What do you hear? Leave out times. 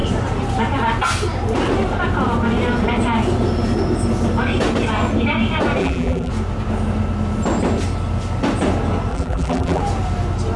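Running noise inside a KiHa 220 diesel railcar under way: a steady low drone from the engine and running gear.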